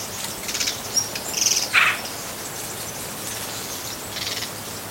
Birds in the Provence
In the countryside near Lourmarin.
Lourmarin, France, 27 September, 16:00